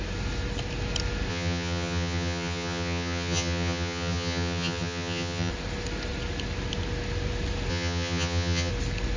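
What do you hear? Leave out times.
Small metallic clicks and scrapes of razor blades prying at the cap of an aluminium COMAND controller knob, scattered and irregular, over a steady low background hum.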